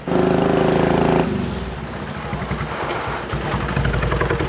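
Miniature Peterbilt 379 replica truck driving by: a loud horn blast of about a second, then its small engine running with a rapid pulsing exhaust.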